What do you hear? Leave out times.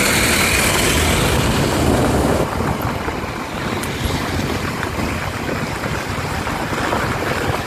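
Steady road noise from a car driving on an unpaved gravel-and-dirt road, with wind rushing over the microphone.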